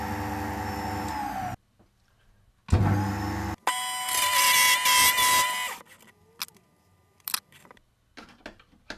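Small benchtop table saw running and cutting a polycarbonate block in short spells with abrupt breaks of silence between them. The motor tone sinks slightly as it stops about a second in, and a louder cutting stretch follows in the middle. A few light clicks and knocks of handling come near the end.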